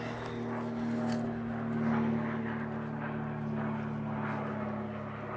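Small propeller airplane flying overhead, its engine running with a steady drone.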